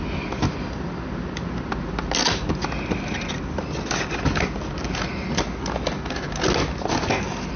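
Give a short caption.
Cardboard action-figure box being opened by hand: scattered clicks, scrapes and rustles as its flaps are worked open and the plastic tray inside is slid out.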